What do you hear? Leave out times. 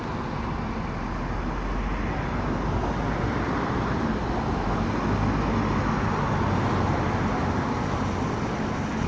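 Alexander ALX400 double-decker bus running its diesel engine.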